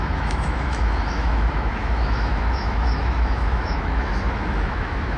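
Outdoor railway-station background: a steady low rumble and hiss, with short high chirps of small birds repeating through it.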